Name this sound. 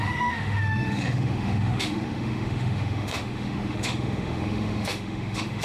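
rooster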